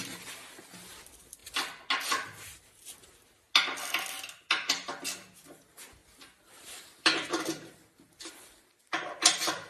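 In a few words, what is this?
impact driver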